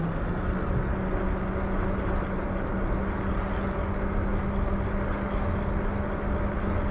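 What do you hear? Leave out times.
Lyric Graffiti fat-tyre e-bike on the move.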